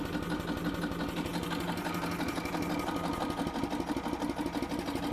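1996 Yamaha G14 gas golf cart engine cranking steadily on its starter without firing, with a fast, even mechanical rhythm. The cranking primes the fuel system, with the fuel pump drawing fuel through a newly replaced fuel line after the cart ran dry.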